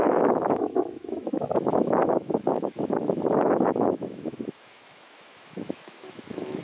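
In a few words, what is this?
wind, insect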